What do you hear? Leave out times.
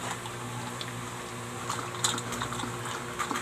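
Siberian husky lapping a milky drink from a stainless steel bowl: a rapid run of small wet tongue clicks and splashes.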